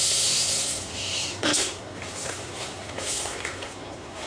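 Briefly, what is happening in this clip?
One-millimetre activated carbon beads poured from a plastic bucket into a clear Deltec FR-509 carbon reactor tube, filling it to the top.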